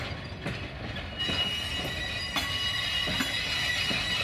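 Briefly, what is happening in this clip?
LDH1250 diesel-hydraulic shunting locomotive moving through the station tracks: a steady engine rumble, with wheels clicking over rail joints and points.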